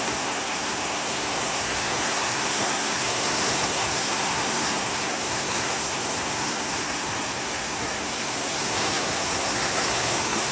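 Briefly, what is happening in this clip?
Ocean surf breaking and churning over rocks.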